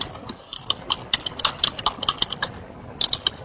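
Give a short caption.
Typing on a computer keyboard.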